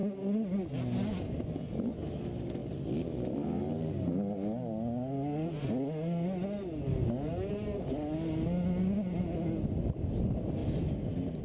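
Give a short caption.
KTM 125 SX two-stroke single-cylinder motocross bike engine heard from the rider's helmet, revving hard and dropping back again and again as the throttle is worked and gears change round the track.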